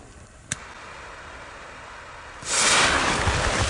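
A click as the fuse of a large firecracker (an XXL Dum Bum ground salute) is lit, then the fuse hissing steadily; near three seconds in it flares into a much louder, close hiss, with low thuds of running footsteps on dry leaves underneath.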